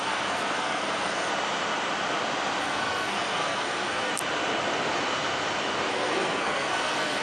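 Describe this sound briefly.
Airbus A330 airliner running during pushback.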